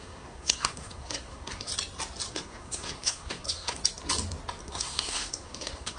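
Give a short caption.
Close-miked eating: crunching bites into battered fried chicken and chewing, with a dense run of sharp crackling clicks throughout.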